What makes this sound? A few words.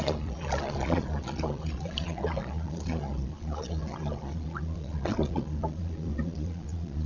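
water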